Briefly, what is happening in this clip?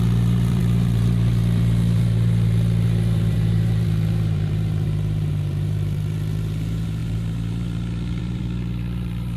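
Mahindra tractor's diesel engine running steadily as it pulls a levelling board across ploughed soil.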